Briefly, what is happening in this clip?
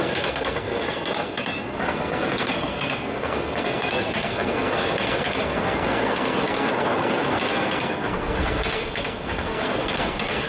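A train's cars rolling past, wheels clacking rapidly and irregularly over rail joints over a steady rumble.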